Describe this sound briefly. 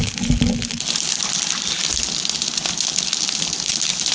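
Freshly lit campfire of stacked logs, its kindling and dry twigs crackling with irregular sharp pops as the fire catches.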